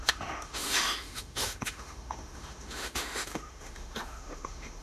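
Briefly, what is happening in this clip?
Close-up wet chewing and lip-smacking of a person eating braised pork rib meat: irregular mouth clicks with a few short slurps.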